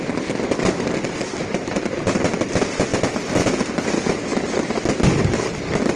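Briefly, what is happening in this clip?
Fireworks and firecrackers going off in a dense, continuous barrage of crackling pops.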